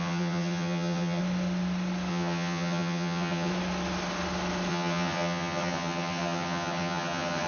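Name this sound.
machinery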